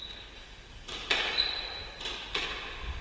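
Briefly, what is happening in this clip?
Squash rally: a ball struck by rackets and smacking off the court walls, four or five sharp cracks that echo in the court, mixed with short high squeaks of shoes on the wooden floor.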